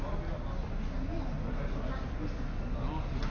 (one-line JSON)
{"title": "Gare d'Aix-en-Provence TGV, Aix-en-Provence, France - hall ambience", "date": "2014-01-11 08:00:00", "description": "Aix-en-Provence TGV station, hall ambience from a 1st floor platform", "latitude": "43.46", "longitude": "5.32", "altitude": "188", "timezone": "Europe/Paris"}